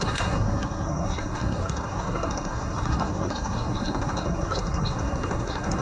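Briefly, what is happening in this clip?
Kayak moving through calm river water: a steady low rush of water and wind noise.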